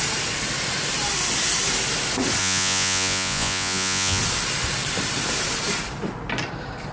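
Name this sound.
fog machine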